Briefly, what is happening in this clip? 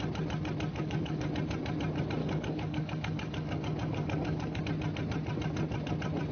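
Small fishing boat's engine running steadily at constant speed, a continuous fast-pulsing hum.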